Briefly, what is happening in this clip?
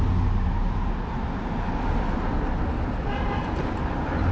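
Road traffic going by over a steady low rumble.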